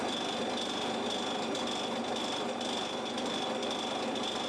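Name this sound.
lathe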